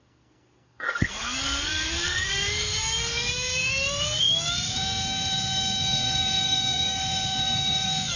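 60 mm five-blade electric ducted fan driven by a GoolRC 2850 4450 kV inrunner on a 3-cell pack. It spools up about half a second in, its whine and air rush rising steadily in pitch to full throttle, drawing about 40 A and 460 W. It holds there for about three seconds, then winds down and stops near the end.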